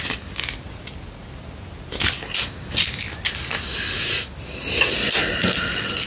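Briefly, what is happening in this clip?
Small plastic zip-lock bags of round diamond-painting drills crinkling and rustling in the hands, in faint scattered bursts of short crackles as they are picked up and turned over.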